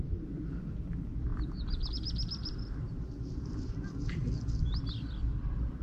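A small songbird singing: a rapid trill of about ten high notes lasting just over a second, then a few short chirps near the end, over a low steady rumble.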